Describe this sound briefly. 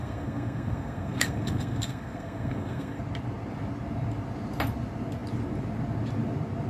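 Scattered small clicks and light metallic taps from handling an Olympus OM-1 film camera while fitting its light-meter battery.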